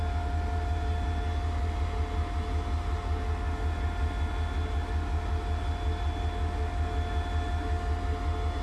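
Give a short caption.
Diesel engine of an SRT CSY-class diesel-electric locomotive running steadily.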